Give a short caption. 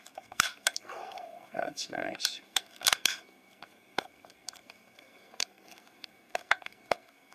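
Plastic Raspberry Pi case handled in the fingers.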